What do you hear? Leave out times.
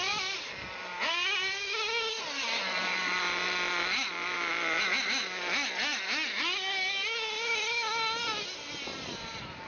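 Tamiya TNX 5.2 nitro RC monster truck's small glow-fuel engine revving up and down over and over as it is driven.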